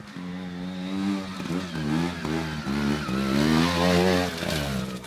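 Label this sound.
motorcycle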